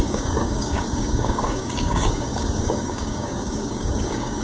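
Black bean noodles being slurped and chewed: soft, quiet wet mouth sounds with a few faint clicks.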